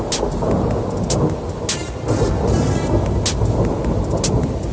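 Distant thunder rolling in a long low rumble, with scattered sharp clicks over it.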